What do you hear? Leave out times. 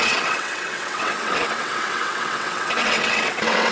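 Belt sander grinding a forged steel spring hanger, the abrasive belt rasping against the steel. It swells and eases as the piece is pressed on and shifted.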